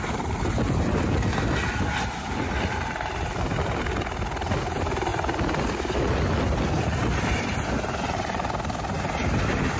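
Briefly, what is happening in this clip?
Eurocopter EC130 tour helicopter with a shrouded tail fan lifting off and hovering close by: loud turbine and main-rotor noise that swells and fades.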